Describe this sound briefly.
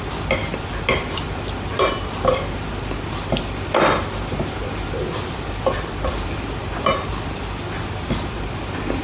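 Wooden chopsticks clicking and scraping against a plate while picking up noodles: a scattering of short, irregular clicks.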